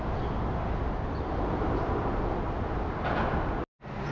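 Steady rumble of traffic on the highway bridge overhead, with a momentary dropout near the end.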